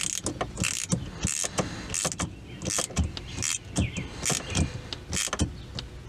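Hand ratchet clicking in repeated short strokes, about ten of them, as it turns the shifter mounting plate's clamp bolt.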